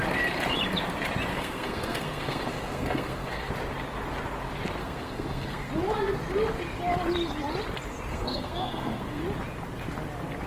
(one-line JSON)
{"title": "Kopperpahler Allee, Kronshagen, Deutschland - Binaural evening walk", "date": "2021-05-23 19:24:00", "description": "Evening walk, mostly quiet neighborhood, some traffic noise on the street, a train passing by, lots of birds, some other pedestrians and bicycles, unavoidable steps and breathing. Sony PCM-A10 recorder, Soundman OKM II Klassik mics with furry earmuffs as wind protection.", "latitude": "54.34", "longitude": "10.09", "altitude": "19", "timezone": "Europe/Berlin"}